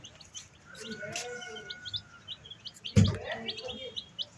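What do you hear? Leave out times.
A group of young chicks peeping: many short, high chirps overlapping throughout.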